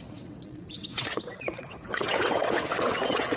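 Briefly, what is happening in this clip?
Birds chirping in short rising and falling calls.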